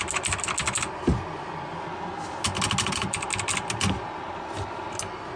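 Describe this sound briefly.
KLIM Domination mechanical keyboard with clicky blue switches: keys clicking in quick runs.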